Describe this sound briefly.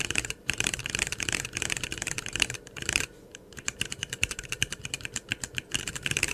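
Cherry MX Brown tactile mechanical keyboard switches, stock and spring-swapped with lighter springs, typed on in fast runs of keystrokes with a few short breaks.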